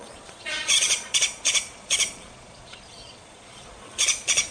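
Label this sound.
squirrel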